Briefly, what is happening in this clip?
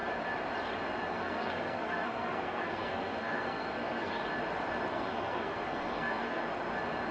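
VIA Rail passenger train hauled by F40PH diesel locomotives running slowly out of the station.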